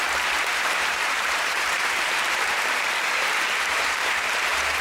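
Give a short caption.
A theatre audience applauding steadily throughout.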